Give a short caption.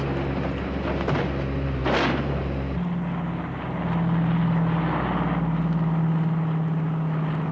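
Propeller engines of a twin-engine transport plane droning.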